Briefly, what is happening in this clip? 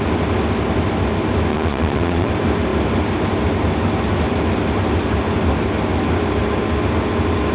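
Diesel-electric locomotive idling while standing still, a loud, steady, deep engine drone.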